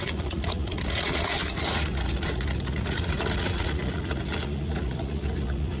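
Rustling, scraping and clicking of a new VVT solenoid being handled and unpacked, loudest about a second in, over a steady low hum.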